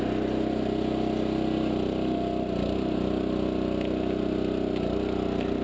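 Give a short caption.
Small gasoline engine of a 20-ton Powerhorse horizontal log splitter running steadily, driving the hydraulic pump.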